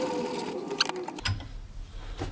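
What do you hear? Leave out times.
Hand tools working a steel rod clamped in a bench vise.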